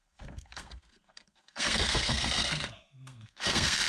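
Cordless reciprocating saw cutting into the OSB subfloor overhead to widen a round hole, in two runs of about a second each after a short first burst.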